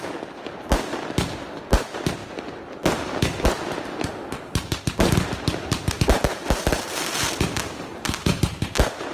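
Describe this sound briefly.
Consumer fireworks going off.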